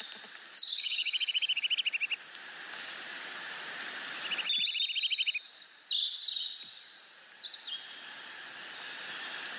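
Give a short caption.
Small garden songbirds calling. First come three short bursts of rapid, repeated chirps with silence between them.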